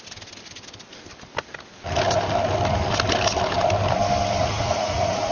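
Benchtop drill press switching on about two seconds in and running steadily with a hum while its bit drills a hole through an end plate. Before that, a few light clicks from a cloth wiping the drill table.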